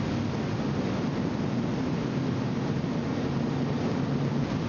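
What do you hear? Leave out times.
Machinery inside the deck house of the Silver Spade, a Bucyrus-Erie 1950-B stripping shovel, running with a loud, steady, low drone as the deck swings.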